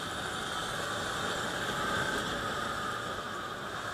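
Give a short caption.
Motorcycle engine running under way with wind noise rushing over the microphone; the engine note sags and swells.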